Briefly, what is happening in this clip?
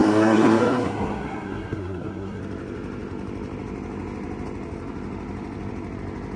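An engine running steadily.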